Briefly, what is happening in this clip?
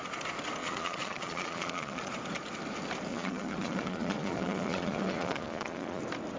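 A 7¼-inch gauge live-steam miniature locomotive and its riding cars passing on portable track, a rapid, steady mechanical clatter.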